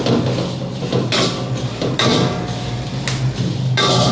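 Metal ladle scraping and clanking against a steel kadai while stirring coriander seeds and curry leaves frying in oil. A few sharper clanks ring briefly, the loudest near the end.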